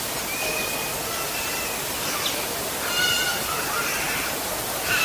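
Birds calling over a steady outdoor hiss: short thin whistles, and two louder, harsher calls about three and five seconds in.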